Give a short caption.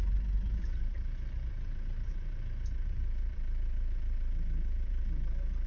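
Vehicle engine running slowly at near idle, a steady low rumble heard from inside the cab.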